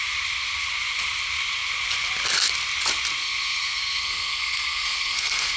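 Steady high drone of an insect chorus, with a short loud crackle about two seconds in and a fainter one just after.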